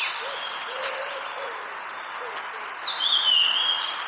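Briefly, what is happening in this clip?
Wild birds singing over a steady background hiss.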